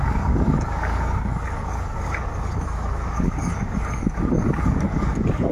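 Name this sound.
tractor engine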